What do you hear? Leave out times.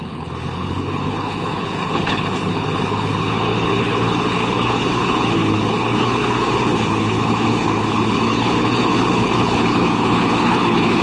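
Diesel engine of a JCB backhoe loader running under load as it pushes and scoops soil with its front bucket.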